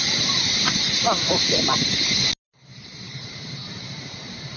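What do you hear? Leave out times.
Forest insects droning steadily in a high, two-pitched shrill.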